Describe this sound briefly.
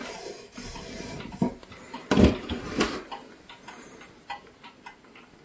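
Antique FMS (Mauthe) Vienna regulator pendulum wall clock ticking faintly and evenly.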